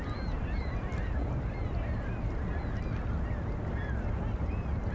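Many seagulls calling, with short rising-and-falling cries overlapping one another, over a steady low rumble.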